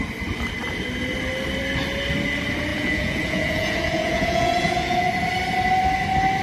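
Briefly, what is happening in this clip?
Southern Class 377 Electrostar electric multiple unit pulling away and accelerating. Its traction equipment whines, one tone rising steadily in pitch as it gathers speed and a higher tone held steady, over a low rumble of wheels on the track.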